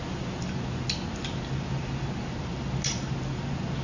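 A few short, sharp wet smacks as sticky fingers are licked and rubbed after eating cotton candy: one about a second in, one shortly after and one about three seconds in. A steady low hum runs underneath.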